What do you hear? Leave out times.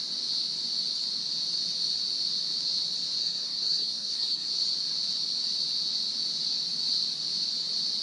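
Steady high-pitched drone of insects, unbroken and even throughout.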